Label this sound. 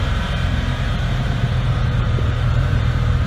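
bus engine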